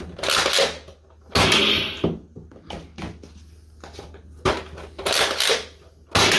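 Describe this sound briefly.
Loud plastic clacks from a Nerf M41-A pulse rifle's mechanism being worked by hand, about eight sharp strokes, some in quick pairs, with fainter clicks between.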